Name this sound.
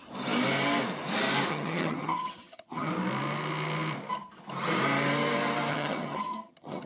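RC car motor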